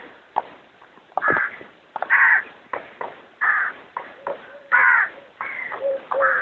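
Ostrich chicks calling: a run of short calls, roughly one a second, with a few lower, drawn-out notes about five and a half seconds in.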